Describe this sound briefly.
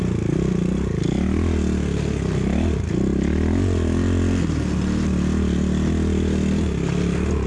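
250 cc enduro motorcycle engine running in first gear through snow, its revs rising and falling with the throttle.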